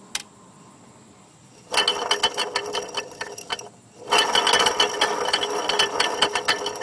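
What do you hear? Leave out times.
AC compressor of a 2004 Mercedes-Benz C240, belt off, turned by hand at its pulley, giving loud rapid clicking.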